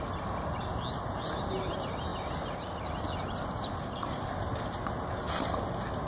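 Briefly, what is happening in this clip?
Tennis ball hit back and forth with racquets on a clay court.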